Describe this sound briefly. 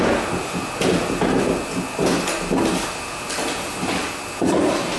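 Irregular knocks, clunks and rattles of hands and parts working inside the stripped door of a 2008 Ford F250 while its window channel is refitted. A faint steady high tone runs underneath.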